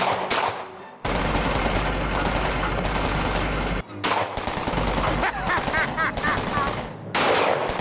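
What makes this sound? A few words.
machine gun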